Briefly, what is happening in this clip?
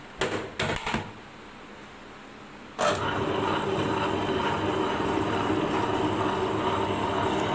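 The lid of a table-top wet grinder is knocked and clicked into place several times.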